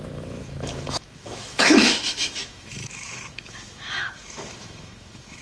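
Domestic cat purring low and steady, stopping about a second in. About two seconds in comes one short, loud, sudden sound that dies away quickly, followed by a few fainter short sounds.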